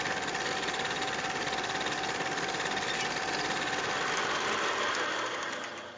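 Film projector running with a rapid, steady mechanical clatter, fading out near the end.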